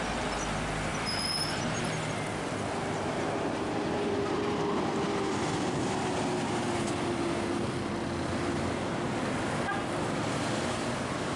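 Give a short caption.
Road traffic going by: a tour bus's engine and passing cars, a steady rumble that swells and fades as vehicles pass.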